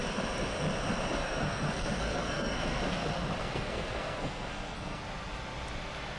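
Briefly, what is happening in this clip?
Low-floor tram passing close by on street track.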